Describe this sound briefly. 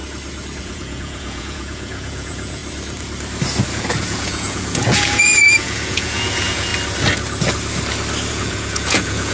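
Lada Kalina's freshly repaired engine cold-started: a few clicks and a short beep as the ignition is switched on.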